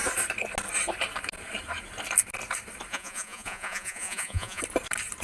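Close-up eating sounds: sticky, wet clicks and squishes of fingers mixing rice with curry on the plate, along with chewing.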